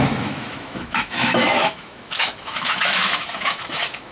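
Short, irregular rubbing and scraping sounds from fly-tying materials and tools being handled at the bench, about eight of them spread over a few seconds.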